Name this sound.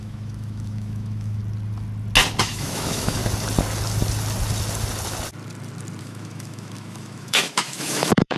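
fire sprinkler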